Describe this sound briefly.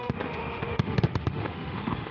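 Fireworks display: aerial shells bursting with many sharp bangs and crackles over a continuous low rumble.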